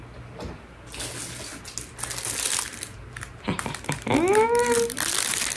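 Plastic crinkling and rustling as it is handled, in scattered bursts that grow loudest near the end. A woman's short wordless vocal sound, rising then held, comes about two-thirds of the way through.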